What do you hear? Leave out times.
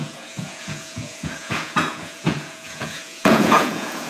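A person belly-flopping onto a hallway floor: a run of short thumps.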